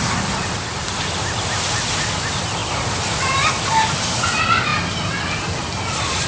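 Hand-pump garden sprayer misting spray onto fruit-tree leaves, a faint steady hiss, with birds calling off and on in the background.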